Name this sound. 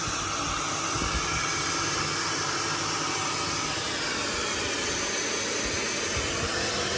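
hair dryer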